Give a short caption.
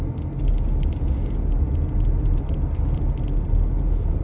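A car driving, heard from inside the cabin.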